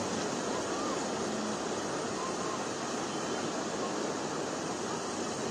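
Steady rush of heavy rain and traffic driving through deep floodwater, with wheels throwing up spray and engines running underneath.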